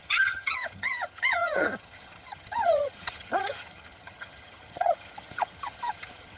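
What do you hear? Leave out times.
Four-and-a-half-week-old puppies whining and yipping with high, wavering calls. The calls come in clusters.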